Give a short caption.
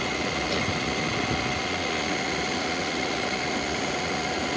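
Metra Electric bilevel electric multiple-unit train standing at a platform, its onboard electrical equipment giving a steady hum with high whining tones.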